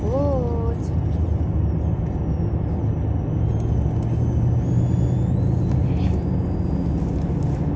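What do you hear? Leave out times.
Steady low rumble of a car driving, heard from inside the cabin.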